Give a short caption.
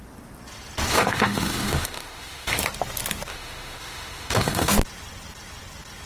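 A car tyre rolling over and crushing a series of objects, among them a metal food can.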